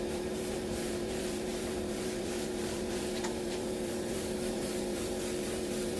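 Air spray gun hissing steadily as it sprays caldera orange-peel texture paint onto a wooden speaker box, with a steady low hum underneath.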